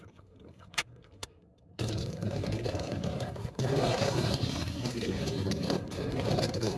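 Motorcycle scissor lift being raised under a Harley-Davidson Sportster: a couple of sharp clicks, then a steady, loud mechanical noise that starts about two seconds in and shifts slightly a little later.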